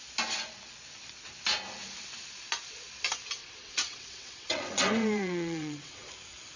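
Metal spatulas clacking and scraping on a steel flat top griddle as chopped beef is worked, over a faint sizzle. About five seconds in comes the loudest sound: a drawn-out, voice-like call that falls in pitch over about a second.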